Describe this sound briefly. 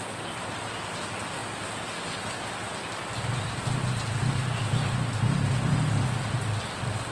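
Rain falling on muddy floodwater over a road: a steady hiss and patter of drops striking the water surface.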